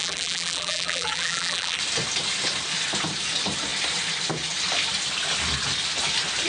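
Water running and splashing steadily in a bathtub as a plastic baby bath is washed in it with a brush.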